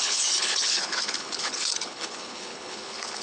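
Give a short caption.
Honeybees buzzing steadily at an open hive.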